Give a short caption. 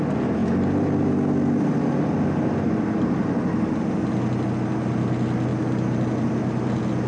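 Interior of a 2010 MCI D4500CL highway coach at cruising speed: the Cummins ISM diesel drones steadily under loud road and tyre noise.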